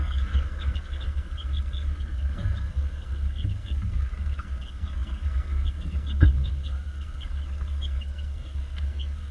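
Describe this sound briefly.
Young chicks peeping, with many short, high chirps scattered throughout, over a steady low rumble.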